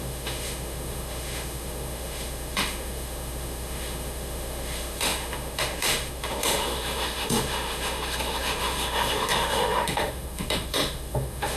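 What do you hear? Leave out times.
Utensils clinking and tapping against a saucepan while seasoning is added to the broth.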